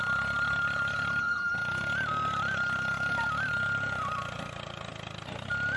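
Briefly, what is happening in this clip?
Homemade toy tractor driving, its small motor whining at a wavering, stepping pitch over a low engine-like rumble.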